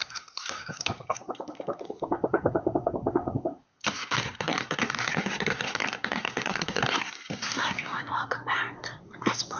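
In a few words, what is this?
tapping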